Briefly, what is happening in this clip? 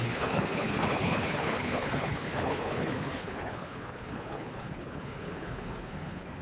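Road traffic passing close by.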